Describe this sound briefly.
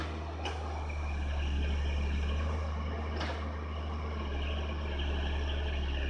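Hyundai crawler excavator's diesel engine running with a steady low drone as the machine swings and works.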